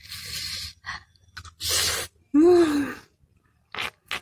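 A person's sharp, breathy gasps and sighs while eating food hot with bird's eye chilies. About two and a half seconds in comes one short groan that falls in pitch, and near the end two short clicks.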